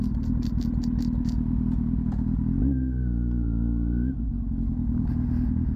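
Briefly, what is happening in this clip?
Kawasaki Z800's inline-four engine running at low speed as the motorcycle rolls slowly.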